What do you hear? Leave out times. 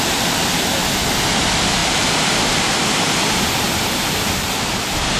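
A 100-foot waterfall pouring into its plunge pool: a loud, steady rush of falling water.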